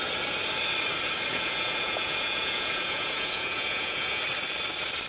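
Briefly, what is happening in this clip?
Pressure lantern hissing steadily.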